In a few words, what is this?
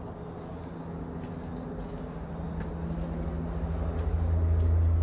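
machine hum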